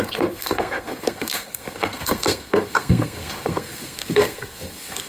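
Clear hard-plastic case being opened and handled: a run of irregular sharp plastic clicks and crackles, with one louder snap about four seconds in.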